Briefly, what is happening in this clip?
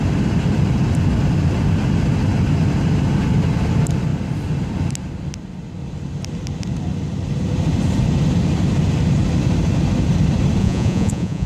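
Jet airliner cabin noise heard from a window seat over the wing: the engines and airflow making a steady low rumble on the approach to landing.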